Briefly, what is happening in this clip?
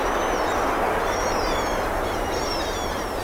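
Outdoor ambience.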